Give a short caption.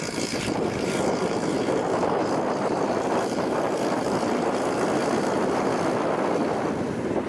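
New Holland T7 tractors hauling loaded silage trailers through floodwater: engines running under the steady rush and splash of water churned up by the wheels.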